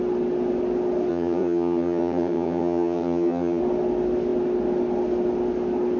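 A steady low hum holds throughout, with a few faint, brief rustles as artificial greenery stems are worked into a mesh wreath.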